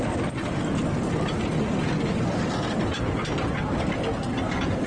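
Narrow-gauge railway passenger coaches rolling slowly past close by, their wheels clicking and rattling steadily over the rails.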